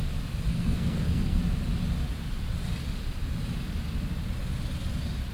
Düsseldorf, Hofgarten, Kö Passage
Mittags in der Kö Passage, Stein Beton hallende Schritte, passierende Fahrradfahrer, das Rauschen des darüber hinwegrollenden Verkehrs.
soundmap nrw: topographic field recordings & social ambiences